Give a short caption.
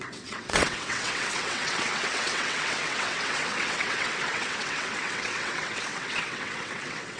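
Audience applauding. A few separate claps come first.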